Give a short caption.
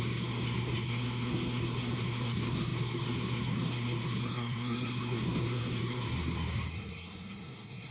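Common rail test bench driving a Denso HP0 diesel supply pump through a test run.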